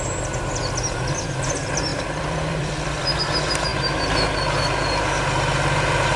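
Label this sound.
truck engine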